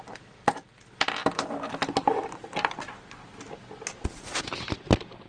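Metal airsoft AEG gearbox shell being handled and turned over: scattered clicks and knocks with a stretch of rubbing and clatter, and sharp knocks about three-quarters of a second in and again near the end.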